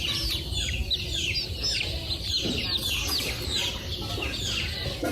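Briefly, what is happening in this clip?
Chickens clucking and chicks peeping: a continuous stream of short, falling high chirps, over a low rumble.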